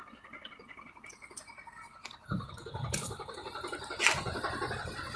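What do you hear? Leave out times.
Ford F650's 6.7 Powerstroke diesel idling faintly, with a few light clicks.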